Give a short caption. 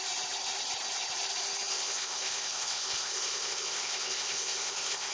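Small electric chaff cutter (mini toka) running, its belt-driven cutter wheel chopping dry straw that is hand-fed into it: a steady motor whine and hum under the rough chopping noise.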